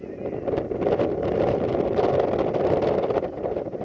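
Wind buffeting the camera microphone, a loud rushing rumble with crackles that builds over the first second and then holds.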